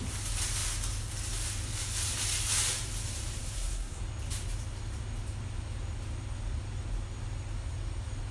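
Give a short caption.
A steady low rumble.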